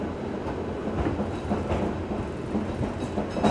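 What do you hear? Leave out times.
Wengernalpbahn rack-railway train running slowly, heard from on board: a steady low rumble with irregular clicks from the wheels on the track.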